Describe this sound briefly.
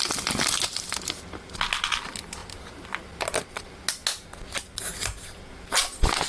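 Clip-lid plastic storage boxes being handled: many sharp clicks and taps as latches snap and lids and boxes are set down.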